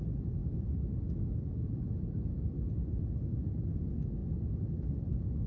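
Airbus A330 cabin noise during the climb after takeoff: a steady low rumble of the engines and rushing air, heard from inside the cabin.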